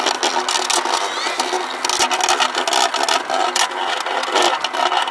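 Paintbrush bristles scratching and dabbing rust-treatment liquid onto rusty steel Land Rover headlight retaining rings, a rapid irregular run of small scratchy strokes.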